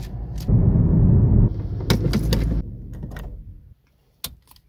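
A car seat belt being drawn out and buckled: the webbing slides with a low rustle, and the metal latch plate gives a series of sharp clicks as it is fed into the buckle.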